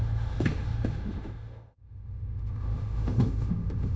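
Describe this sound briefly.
A motor vehicle's engine running steadily, with scattered knocks and clicks over it.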